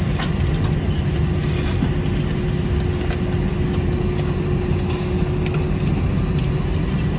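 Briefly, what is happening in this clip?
Inside the cabin of an Airbus A320 taxiing: the jet engines at idle make a steady low rumble with a faint steady hum above it.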